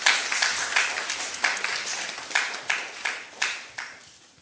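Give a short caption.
Small audience applauding.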